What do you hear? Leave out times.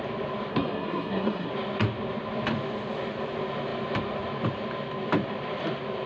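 A few sharp clicks and knocks from handling the Suzuki Carry's door and its newly fitted handle.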